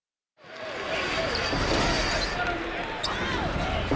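Basketball arena sound: crowd noise with a ball bouncing on the court, fading in about half a second in.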